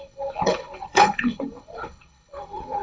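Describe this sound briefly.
A person eating close to the microphone.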